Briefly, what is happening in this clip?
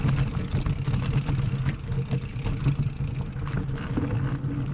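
Mountain bike riding over a rooty dirt singletrack: a steady low drone of tyre and ride noise, with frequent sharp clicks and rattles as the chain and frame jolt over roots.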